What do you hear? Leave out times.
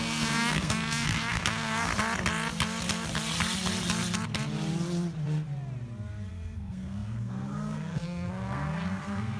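Wreck-race cars (old scrap cars) racing on a dirt track, engines revving up and down, their pitch repeatedly rising and falling as the drivers work the throttle and gears.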